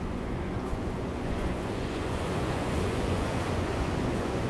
大鳥村, Dawu Township - At the seaside
Sound of the waves, At the seaside
Zoom H2n MS +XY
Taitung County, Taiwan, September 2014